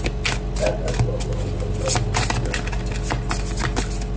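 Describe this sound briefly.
A deck of reading cards being shuffled by hand.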